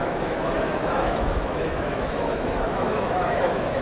Messe Deutz, Köln, Deutschland - Eisenwarenmesse / Ironware fair
Schritte, englische und asiatische Stimmen, etwas fällt vom Tisch, die Halle rauscht vor Hintergrundlärm.
Steps, English and Asian voices, something falls off the table, the hall rushes with background noise.